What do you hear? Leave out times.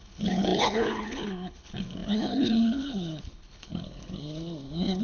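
Wild boars calling during a fight.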